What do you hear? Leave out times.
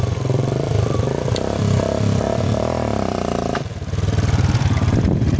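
Small motorcycle engine running as the bike is ridden, with voices over it.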